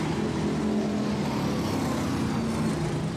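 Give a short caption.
Vintage sprint car engines running laps of a dirt track, a steady engine drone whose pitch wavers slightly.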